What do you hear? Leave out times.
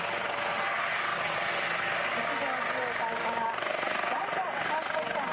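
Military helicopters' rotors and turboshaft engines running loudly at close range.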